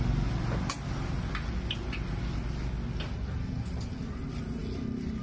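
A metal spoon clicking against a stainless steel bowl a few times, loudest about a second in, as meatball dough is scooped out and shaped by hand, over a steady low background rumble.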